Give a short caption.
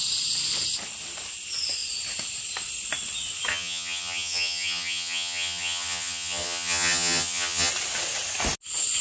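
Outdoor rural ambience.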